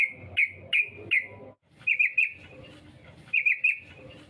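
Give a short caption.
Yellow-vented bulbul giving loud, rapid 'cuk cuk' calls: quick clusters of three to five sharp chipping notes.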